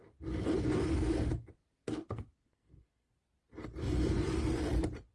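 Round chainsaw file in a file-guide holder drawn across a chain cutter: two long filing strokes of a bit over a second each, with short scrapes between them as the file is brought back.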